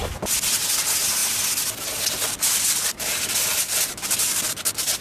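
Hand-sanding a spackle-coated 3D-printed plastic boat-hull mold with sandpaper: a rasping hiss in repeated strokes, with brief pauses between them.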